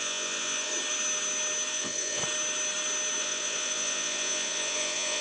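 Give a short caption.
Cordless handheld car vacuum running steadily, a motor whine over a rush of air, its nozzle sealed against a cardboard box lid under suction.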